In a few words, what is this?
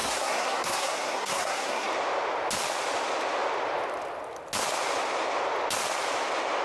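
pistol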